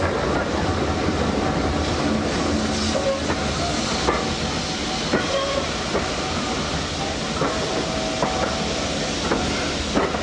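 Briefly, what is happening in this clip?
Steam-hauled passenger train running slowly, heard from a carriage window: a steady rumble and hiss with irregular clicks and knocks from the wheels on the track.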